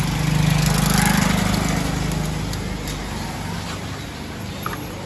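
Motor vehicle engine running with a low, even hum. It swells to its loudest about a second in, then fades steadily as the vehicle moves away.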